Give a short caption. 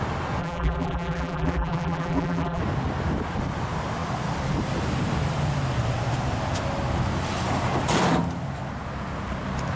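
2007 Toyota Tundra's 5.7-litre i-Force V8 idling steadily, with wind and handling noise on the microphone.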